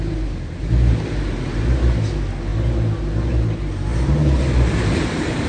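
Wind buffeting the phone's microphone in uneven gusts of low rumble, over the rush of surf.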